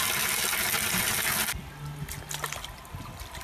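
Water pouring steadily from a hose; it cuts off abruptly about one and a half seconds in, leaving fainter splashing and sloshing of water as a tiger cub swims in a pool.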